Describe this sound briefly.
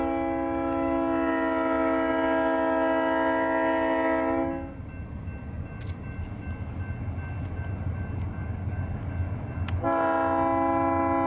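Alco diesel locomotives' multi-note air horn sounding the grade-crossing signal: two long blasts, one short, one long.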